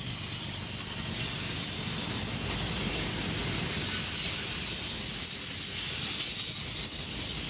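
Loaded autorack freight cars rolling past close by: a steady rumble of steel wheels on the rails.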